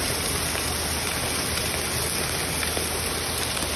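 Trout fillets frying skin-down in butter in a hot cast-iron skillet: a steady sizzling hiss with scattered small pops.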